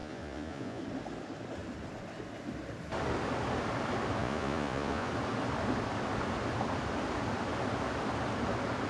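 Rushing water of a small mountain trout stream, a steady noise that suddenly gets louder about three seconds in.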